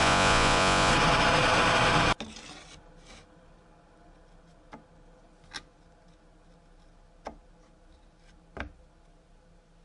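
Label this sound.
drill press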